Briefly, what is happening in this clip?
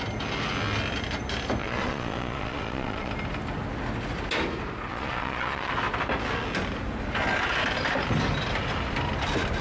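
Riveted steel passenger coaches rolling slowly past at close range: a steady low rumble of wheels on rail, with a few sharp clicks as the wheels pass over the rail joints.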